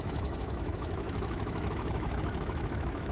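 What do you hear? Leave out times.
Class 50 diesel locomotive 50033 with its English Electric 16CSVT V16 engine.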